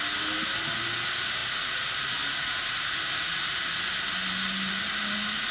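Bambu Lab X1 Carbon 3D printer running its device self-test: a steady fan hiss, with two brief faint low hums from its motors, one near the start and one about four seconds in.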